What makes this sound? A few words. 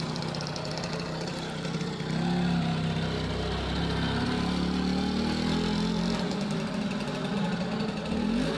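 moped engine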